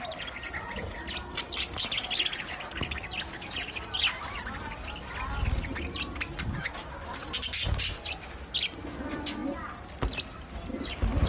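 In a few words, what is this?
budgerigar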